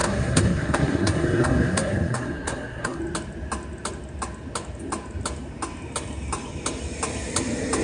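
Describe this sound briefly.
A vehicle's flasher relay ticking steadily, faint.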